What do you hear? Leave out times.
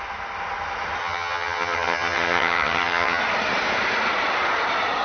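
An EN57-type electric multiple unit passing on the line.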